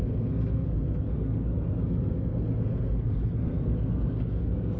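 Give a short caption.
Steady low drone and rumble of a train running along the track, heard from inside the locomotive's driver's cab.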